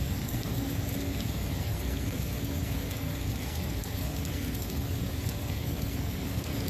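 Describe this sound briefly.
Steady rain falling, with many scattered individual drops tapping sharply through the hiss.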